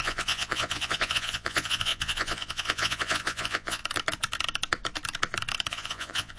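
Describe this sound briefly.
Continuous fast typing on a Satisfaction75 R2 mechanical keyboard with a full brass plate and lubed Boba U4T tactile switches under GMK keycaps: a dense, even run of keystrokes.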